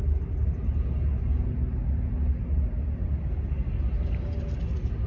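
Wind rumbling steadily on the microphone, with a few faint clicks about three and a half to four and a half seconds in.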